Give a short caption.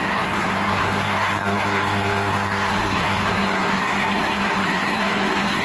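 Optimum metal lathe switched on, its motor and spindle running at a steady speed with an even hum and whine, spinning freely with the hand-crank mandrel clamped in the spindle.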